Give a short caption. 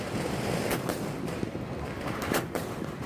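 A 100-shot consumer firework cake (GLK Freedom Forever) going off.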